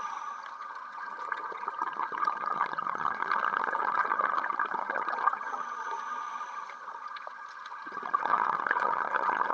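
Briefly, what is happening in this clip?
Scuba regulator breathing underwater.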